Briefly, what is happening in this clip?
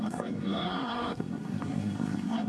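Honda CBR1000 sportbike's inline-four engine held at steady revs through a burnout, its rear tyre spinning on the pavement.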